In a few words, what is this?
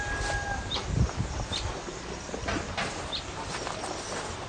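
rooster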